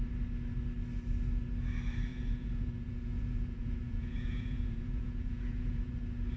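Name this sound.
breathing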